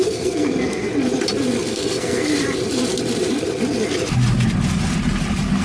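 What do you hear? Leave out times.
Thin plastic food gloves crinkling and lettuce leaves rustling as hands fold lettuce wraps, with scattered sharp crackles.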